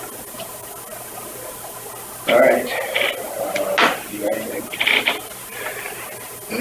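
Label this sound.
speech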